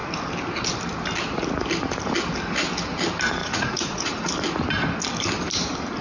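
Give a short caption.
Close-miked eating sounds: chewing of biryani rice eaten by hand, with short, sharp wet mouth clicks and smacks scattered irregularly.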